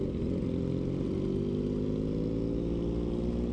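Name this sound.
motorcycle engine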